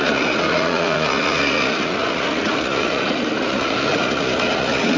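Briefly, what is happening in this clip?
Dirt bike engine revving up and down as it is ridden hard.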